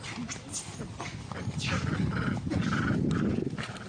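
Macaques giving short, squeaky calls, with a couple of clearer cries in the second half over a dense rustling noise.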